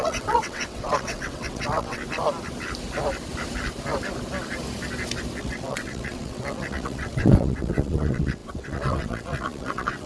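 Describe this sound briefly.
Ducks quacking repeatedly, short calls coming in quick runs.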